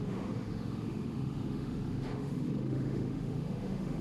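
A loud, steady low motor-like rumble throughout, with a few faint short crunches from chewing crispy fried potato sticks.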